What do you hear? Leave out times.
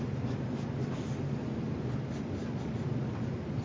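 Graphite pencil scratching on paper in many short, quick strokes, faint.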